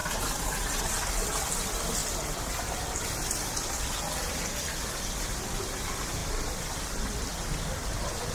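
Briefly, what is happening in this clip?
Fountain water splashing steadily, with a murmur of people's voices.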